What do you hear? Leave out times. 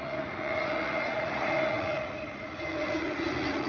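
Jet airliners on landing approach passing low overhead.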